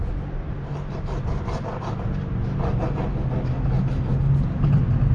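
A knife cutting along a banjo shark's backbone while filleting, with faint, irregular scraping strokes of the blade through tough skin and flesh, over a steady low hum.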